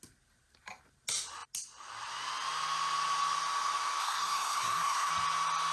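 A few clicks as the homemade laser is switched on, then its small cooling fans spin up about one and a half seconds in and run steadily with a constant high whine and a low hum.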